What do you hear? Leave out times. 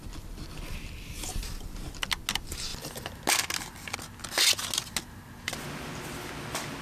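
Scattered sharp clicks and knocks of objects being handled.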